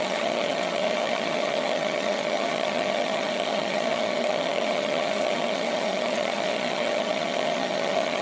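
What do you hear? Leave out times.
Steady hum of workshop machinery, holding one constant tone with no change and no cutting.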